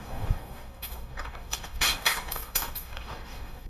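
A rag rubbed briskly along a freshly soldered copper pipe to clean the joint, giving quick scrapes and light metallic clinks that stop suddenly near the end.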